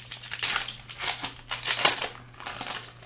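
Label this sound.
foil wrapper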